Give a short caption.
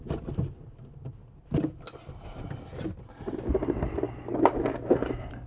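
Wooden cabinet drawer on metal telescoping slide rails being pulled out and handled: scattered clicks and knocks.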